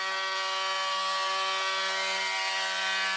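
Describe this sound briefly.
Milwaukee M18 oscillating multi-tool switched on with a click.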